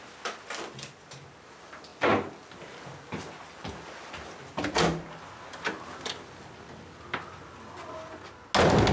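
Doors being handled: light clicks and knocks, two sharper bangs about two and four and a half seconds in, then a loud door slam near the end.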